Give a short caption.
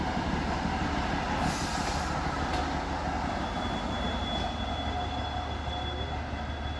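DR1A diesel multiple unit rolling slowly into the station.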